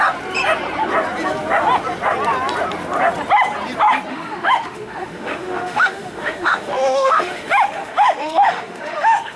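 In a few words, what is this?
dog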